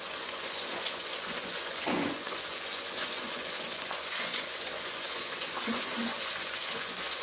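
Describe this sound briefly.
Beef pieces frying in hot oil in a karahi, a steady sizzle with small crackles and spits, as the already-cooked meat is crisped.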